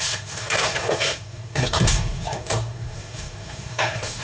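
Kitchen handling noises: scattered light knocks and clatters of things being moved about, with one heavier thump a little under two seconds in.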